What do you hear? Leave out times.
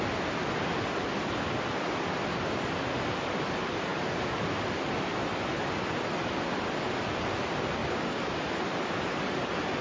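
Umpqua River rapids rushing steadily.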